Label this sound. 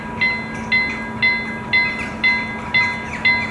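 level crossing bell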